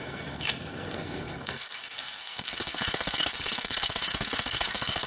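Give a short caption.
Wire brush scrubbing a carbon-fouled spark plug clean, in short, uneven scratching strokes.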